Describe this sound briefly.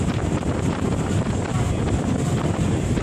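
Steady wind buffeting the microphone on the deck of a moving passenger ferry, over the ferry's engines and the rush of water along its hull.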